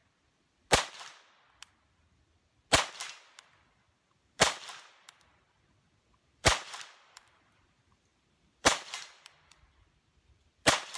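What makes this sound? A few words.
pistol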